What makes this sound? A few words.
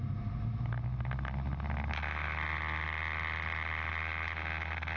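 aircraft engine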